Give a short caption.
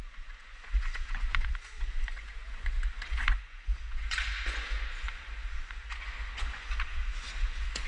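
Ice hockey skate blades carving and scraping on the ice, heard from a helmet-mounted camera with a steady deep rumble.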